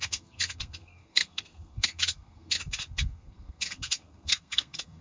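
A torque wrench ratcheting on cylinder head bolts being tightened: short sharp clicks in small irregular clusters, under a faint low hum.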